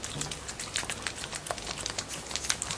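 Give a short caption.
Pekingese puppy licking and smacking at a Churu lickable treat squeezed from a tube: a steady run of small wet lapping and smacking clicks, a few of them louder.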